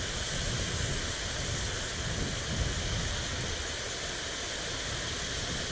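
Water rushing steadily over a creek spillway, with wind buffeting the microphone in low, uneven gusts.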